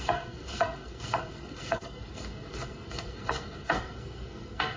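Kitchen knife dicing an onion on a wooden cutting board: a regular series of sharp knocks of the blade on the board, about two a second, a few of them softer.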